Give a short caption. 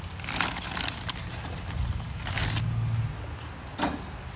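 Chunks of apple wood set by hand onto charcoal briquettes in an offset smoker's steel firebox: scattered knocks and clunks of wood against briquettes and metal, over a steady low hum.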